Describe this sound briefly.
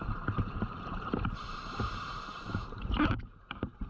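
Underwater sound picked up by a diver's camera.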